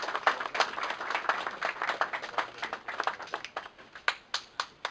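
A small group of people applauding: dense clapping that thins to a few separate claps about three and a half seconds in and stops near the end.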